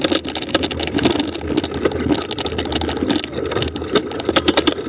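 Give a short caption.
Mountain bike riding over a rough dirt trail, heard through a bike- or body-mounted action camera: a steady rumble of tyres and rattling with frequent clicks and knocks from bumps.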